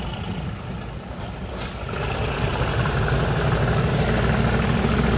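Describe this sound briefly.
Diesel locomotive hauling a train of coaches away.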